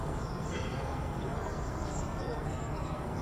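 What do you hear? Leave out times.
Small birds chirping in short, scattered bursts of high notes over a steady low rumble of outdoor background noise.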